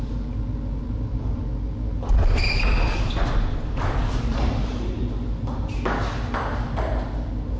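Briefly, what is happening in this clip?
Table tennis ball clicking off rackets and the table during a rally.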